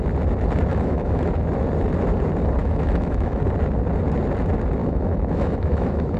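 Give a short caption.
Gale-force wind, force 10 gusting to 11, buffeting the camera microphone as a steady rough rumble.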